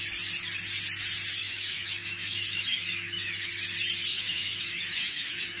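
Many budgerigars in an aviary chattering and warbling together in a dense, continuous, high-pitched din, over a steady low hum.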